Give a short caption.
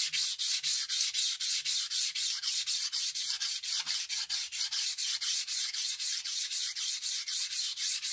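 Sandpaper rubbed by hand back and forth along a steel scissor blade.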